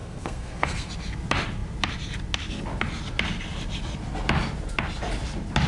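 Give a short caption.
Chalk writing on a blackboard: irregular sharp taps and short scratching strokes.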